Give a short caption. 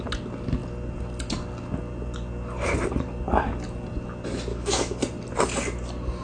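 People eating with their hands and chewing close to the microphone: soft wet mouth clicks and smacks.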